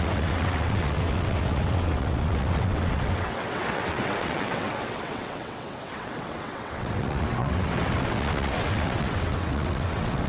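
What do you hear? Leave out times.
Harbour ambience: a steady low engine hum under wind and the wash of water.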